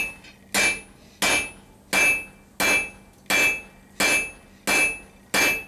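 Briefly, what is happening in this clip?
Hand hammer striking a hot 1 cm round steel bar on an anvil to taper it.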